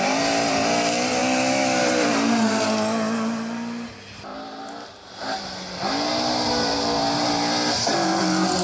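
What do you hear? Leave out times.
Historic Ford Escort rally cars passing at speed, one after another. Their engines rev hard, with the note climbing and dropping back repeatedly.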